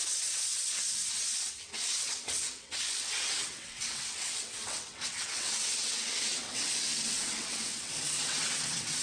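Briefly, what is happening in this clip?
Paper towel rubbing an oil finish into an olive-wood tray: irregular scrubbing and rustling strokes of paper over the oiled wood and the paper sheet beneath.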